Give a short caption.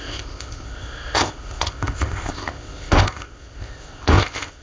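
Sharp knocks as a small metal bearing is banged into a fidget spinner.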